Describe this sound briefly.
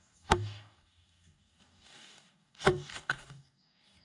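Single-bit felling axe chopping into a log.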